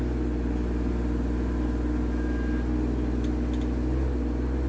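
Engine of an excavating machine running steadily, a constant low drone that does not change in pitch.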